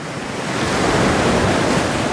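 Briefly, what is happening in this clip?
Ocean surf: waves break one after another, each rising to a rush and falling away.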